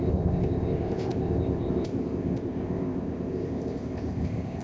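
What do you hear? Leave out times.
Steady low drone of a running motor-vehicle engine, with a few faint clicks on top.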